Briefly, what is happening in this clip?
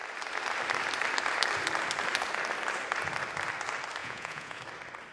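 Audience applauding.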